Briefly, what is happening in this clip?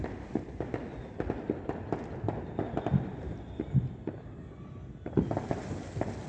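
Fireworks going off around the neighbourhood in quick, irregular bangs and crackles over a steady rumble.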